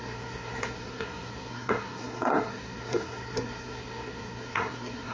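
Alligator-clip leads being handled on a wooden table to reverse the polarity to the actuators: half a dozen separate clicks and knocks about a second apart, over a faint steady electrical hum.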